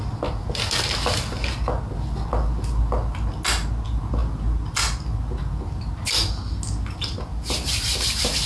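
A person biting and chewing a soft bread sandwich close to the microphone: soft moist chewing and rubbing with small clicks. Three sharper clicks fall in the middle, the last the loudest, over a steady low hum.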